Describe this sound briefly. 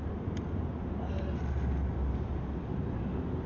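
Steady low rumble of outdoor city ambience, with a few faint short clicks.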